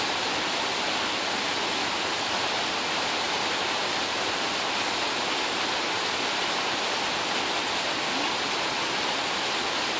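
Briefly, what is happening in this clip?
Steady rain shower falling, an even hiss that stays the same throughout.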